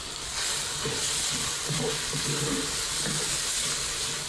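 Meat with tomato paste and paprika powder sizzling in a Dutch oven while it is stirred, the paste and spice being lightly roasted. The sizzle gets louder about half a second in.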